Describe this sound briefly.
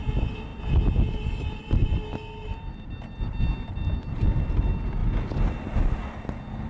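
Vehicle running on the road, heard from inside the cab: a heavy, uneven rumble of engine and road noise with wind buffeting.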